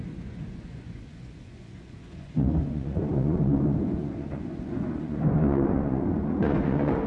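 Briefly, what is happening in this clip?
Thunderstorm: steady rain with rolling thunder.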